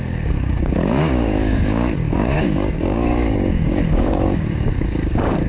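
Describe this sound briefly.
Motocross bike engine revving hard as it is ridden over a dirt track, its pitch climbing and dropping again and again as the throttle is opened and closed through the turns and straights.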